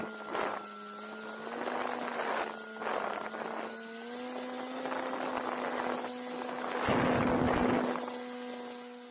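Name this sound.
electric motor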